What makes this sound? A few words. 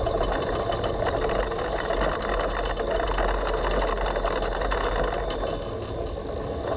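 kart engine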